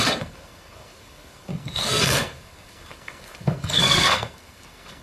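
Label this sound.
cordless drill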